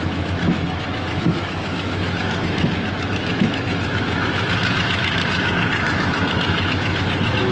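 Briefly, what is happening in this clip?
Diesel locomotive engine running steadily at the head of a passenger train, heard from on board.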